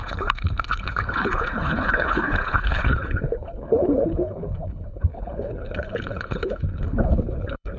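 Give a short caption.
Muffled underwater water noise, with water gurgling and sloshing around a GoPro in its waterproof housing as it moves through shallow seawater. The noise is continuous.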